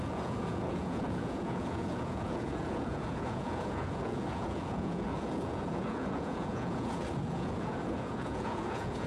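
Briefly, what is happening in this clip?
Narrow-gauge Talyllyn Railway train running along the track, heard from a carriage: a steady rattle of wheels and coaches.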